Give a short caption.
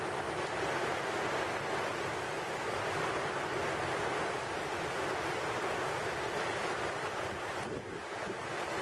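Heavy tropical-storm rain pouring steadily, with wind gusting across the microphone.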